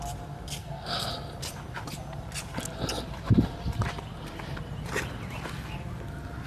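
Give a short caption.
Open-air background: a steady low rumble with faint distant voices and scattered light clicks.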